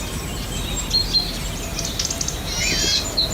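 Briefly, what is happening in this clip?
Small songbirds chirping and twittering faintly in many short, repeated calls, over a low steady background hum.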